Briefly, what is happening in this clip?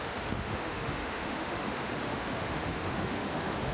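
Ocean surf breaking and washing up a sandy beach: a steady rush of waves, with wind on the microphone.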